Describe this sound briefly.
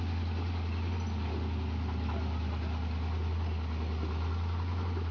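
Lifted square-body Chevrolet Blazer's engine running at low revs as the truck crawls over rocks, with scattered clicks and knocks from the rocks and running gear.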